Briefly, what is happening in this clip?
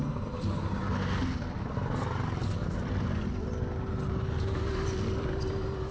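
Column of motorcycles riding past one after another on a wet road: engines running, with tyre hiss on the wet tarmac swelling and fading as each bike goes by.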